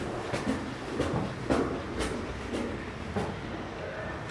worlds largest dinosaur, Drumheller Alberta
reading the description and climbing up into the mouth of the worlds largest dinosaur
AB, Canada, 20 April, ~21:00